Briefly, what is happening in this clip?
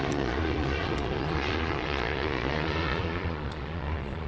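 Embraer E-Jet airliner's twin turbofan engines at takeoff power as it rolls and climbs out.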